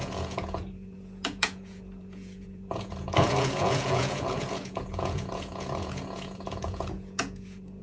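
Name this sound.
sewing machine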